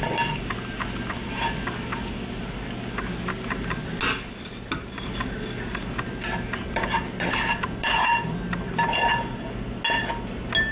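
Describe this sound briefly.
Stir fry being scraped out of a hot nonstick skillet into bowls: a utensil scraping and knocking against the pan in scattered strokes.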